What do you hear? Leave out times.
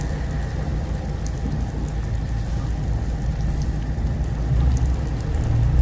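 Chicken stock at a rolling boil in a large aluminium stockpot.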